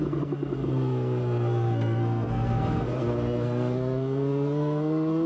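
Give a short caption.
BMW S1000XR's inline-four engine running on the road.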